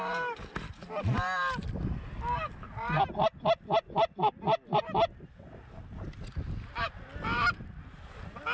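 Canada goose honks and clucks: a long drawn-out call at the start and another soon after, then a rapid run of about ten short clucks. A few single honks follow near the end.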